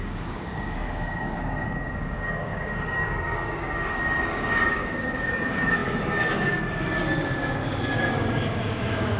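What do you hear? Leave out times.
Boeing 757-200's twin turbofan engines at takeoff thrust during the takeoff roll and climb-out, growing louder as the jet comes overhead.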